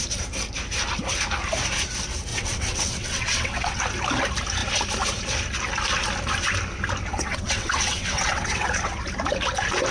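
Plastic toilet brush scrubbing the walls of a sump pit in the water, a run of brush strokes with swishing and splashing as it scrubs off thick iron ochre deposits.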